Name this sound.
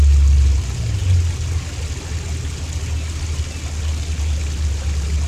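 stream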